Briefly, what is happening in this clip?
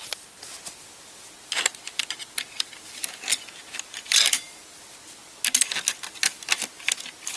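Keys on an IBM PC Convertible 5140 keyboard with ALPS switches being pressed.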